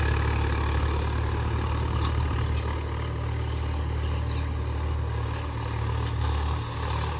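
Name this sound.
tractor engine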